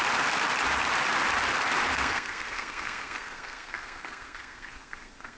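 A large audience applauding. The applause cuts off abruptly about two seconds in, leaving only faint, fading clapping.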